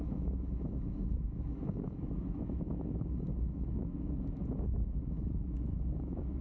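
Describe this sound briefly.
Wind rushing over the microphone of a camera on a racing bicycle, a steady low rumble at race speed.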